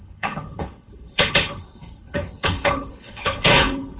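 Glass shelf being handled and set into the black steel frame of an IKEA Vittsjö shelf unit: a run of about ten knocks and clinks of glass on metal, the loudest about three and a half seconds in, ringing briefly.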